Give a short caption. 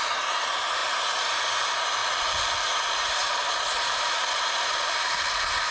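Hose-fed gas torch burning with a steady hiss while its flame heats a seized, rusted steel wagon spindle.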